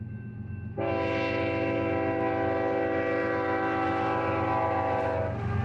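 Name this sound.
locomotive horn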